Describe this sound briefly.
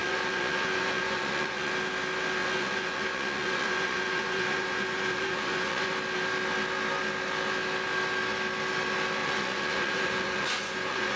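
Miniature railway locomotive's engine running steadily under way, heard from the cab.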